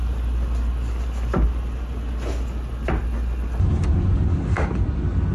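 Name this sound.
kitchen knife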